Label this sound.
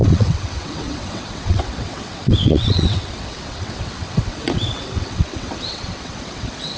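camera handling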